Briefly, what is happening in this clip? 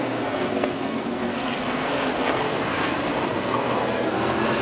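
A field of sprint cars racing laps, their V8 engines at high revs, the pitch falling again and again as cars pass by one after another.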